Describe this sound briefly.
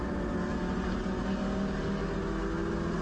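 Race car engine heard from inside the stripped-out cockpit while racing on a short oval track. Its pitch climbs and falls over and over as the car accelerates down the straights and backs off for the turns.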